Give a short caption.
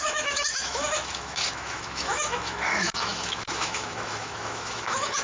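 Day-old pygmy goat kid bleating.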